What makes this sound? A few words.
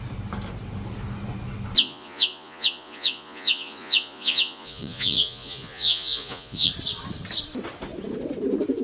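birds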